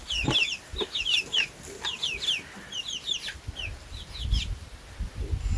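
Chickens giving faint, rapid, high chirps, each one falling in pitch, many in quick succession, with a low rumble and a single knock about half a second in.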